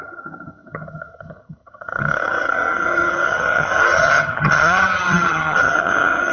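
Derbi Senda R's 50cc two-stroke engine revving while riding over rough dirt. The revs fall away briefly near the start, then climb back and rise and fall with the throttle, with a single knock about two-thirds of the way in.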